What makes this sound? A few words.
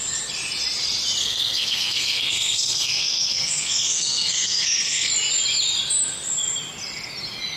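birds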